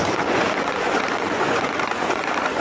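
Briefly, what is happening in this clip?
Gauge 1 model train carriages rolling past close by.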